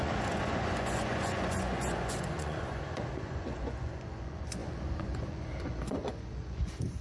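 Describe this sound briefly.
A motor vehicle running.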